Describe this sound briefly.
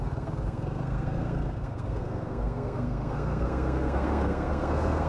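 Yamaha motorcycle engine running at low speed, with a rumble of wind on the microphone.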